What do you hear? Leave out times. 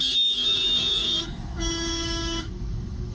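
Vehicle horn honking in three blasts.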